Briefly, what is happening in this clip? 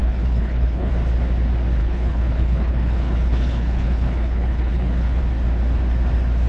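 Steady low rumble of a JR Joban Line commuter train heard from inside the passenger car as it runs into a station platform, with a few light clicks.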